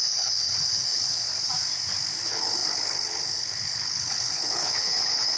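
Truck-mounted borewell drilling rig running, a steady high hiss over a low engine rumble.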